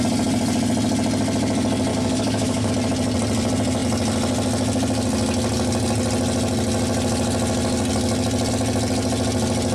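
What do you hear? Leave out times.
Two drag race cars' engines idling with a loud, steady rumble at the starting line.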